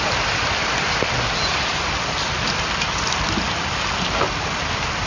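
Steady outdoor background noise with a few faint knocks and clicks.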